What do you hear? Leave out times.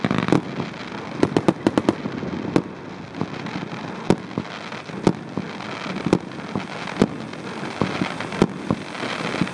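Ground fountain firework (Pyrostar Ice Berg Vulkan, 190 g) burning.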